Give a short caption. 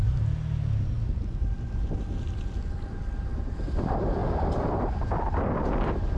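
Car driving along a dirt road, heard from inside the cabin: a steady low rumble of tyres and engine.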